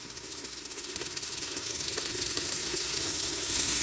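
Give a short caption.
Lego Technic model of a 16-valve quad-cam boxer four-cylinder engine running, its plastic pistons, valves and belt-driven camshafts turning with a steady mechanical noise.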